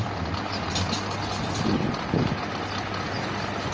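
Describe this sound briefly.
Distant road traffic: a steady low rumble with a few brief low thumps.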